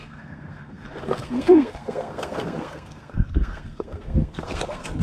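A hooked bass being fought up to a kayak: water splashing and a few low thumps, with a brief wordless vocal sound from the angler about one and a half seconds in.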